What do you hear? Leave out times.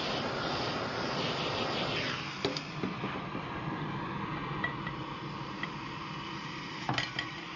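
Handheld gas torch burning with a steady rushing flame as it heats the carburettor body.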